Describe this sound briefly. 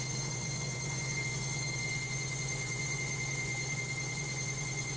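Logik front-loading washing machine spinning at a steady speed: a low hum with thin, high-pitched whining tones over it, a spin noisy enough for the owner to film.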